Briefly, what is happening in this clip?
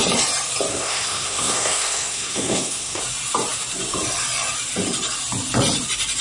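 Washed rice frying with garlic in an aluminium pan, sizzling steadily, while a wooden spoon stirs and scrapes it with irregular knocks against the pan.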